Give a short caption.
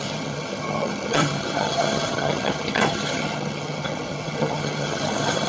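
A sewer inspection camera's push cable is pulled back through the drain line over a steady hum.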